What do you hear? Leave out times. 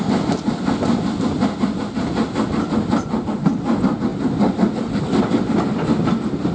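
Steam-hauled train running steadily, heard from an open carriage window: a continuous rumble and rattling clatter of the coaches' wheels on the rails behind an LSWR S15 steam locomotive.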